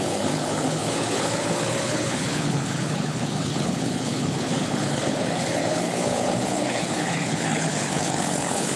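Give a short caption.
Several quarter midget race cars with small Deco single-cylinder engines running hard together around a dirt oval, their pitch rising and falling as they pass.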